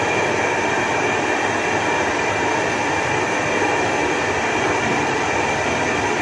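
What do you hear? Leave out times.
Gas stove burner running under a wok of boiling water: a steady rushing noise with the bubbling of the pot, unchanging throughout.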